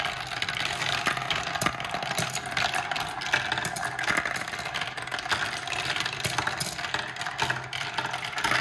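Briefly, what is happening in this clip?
Glass marbles rolling and clattering through a clear plastic marble run. The sound is a continuous rattle of small clicks as they bounce down the stepped tracks, turn the paddle wheels and circle the funnel.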